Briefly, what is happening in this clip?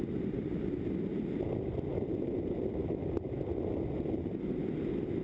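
Steady, muffled rush of wind and electric motor and propeller noise picked up by the camera riding on a foam FPV flying wing in flight.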